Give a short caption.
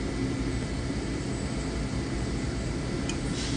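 Steady machine drone with a constant hum, from running workshop equipment.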